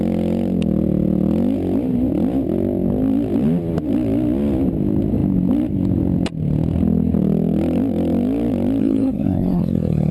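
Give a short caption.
Sport ATV engine being ridden hard, revving up and falling back again and again as the throttle opens and closes.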